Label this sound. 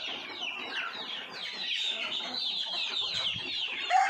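chickens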